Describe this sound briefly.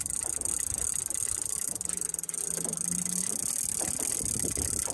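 Boat at sea: water slapping and sloshing against the hull over a steady hiss and low rumble.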